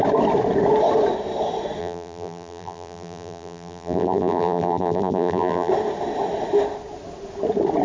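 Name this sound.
scuba bubbles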